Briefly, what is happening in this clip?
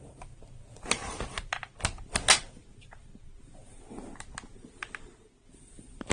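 Irregular clicks and knocks of a Drozd MP-661K air gun's plastic body and metal fittings being handled.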